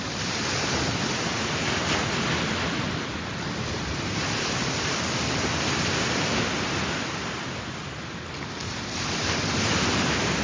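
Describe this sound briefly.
Small waves breaking and washing up a pebble beach.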